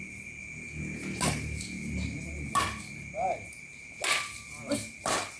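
Badminton rackets striking a shuttlecock in a rally: four sharp cracks, roughly a second to a second and a half apart.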